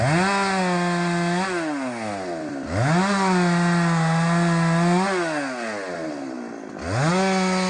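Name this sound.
chainsaw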